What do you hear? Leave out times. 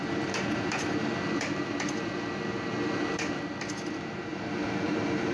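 Steady drone of running engine-room machinery, with irregular sharp metal knocks and clicks from a marine diesel cylinder liner being lowered on a chain hoist and fitted into the engine block.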